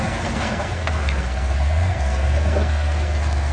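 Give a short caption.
Off-road truck engine working hard, revving up and down repeatedly as the driver tries to get the rig through a pit.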